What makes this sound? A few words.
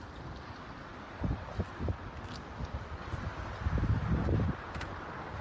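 wind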